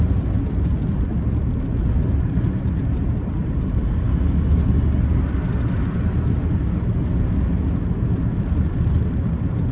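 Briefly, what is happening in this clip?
Steady low rumble of engine and tyre noise from a truck driving at road speed.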